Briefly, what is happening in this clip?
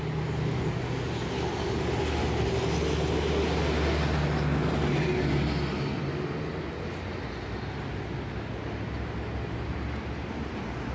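Road traffic with vehicle engines running past.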